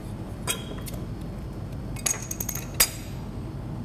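Glass beer bottles clinking as they are handled and set on a bar top: a light clink about a second in, then a quick run of clinks past the halfway mark ending in one sharp click.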